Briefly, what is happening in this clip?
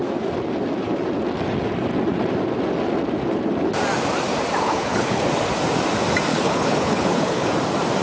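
Steady noise of wind on the microphone and surf breaking on the beach, without distinct events.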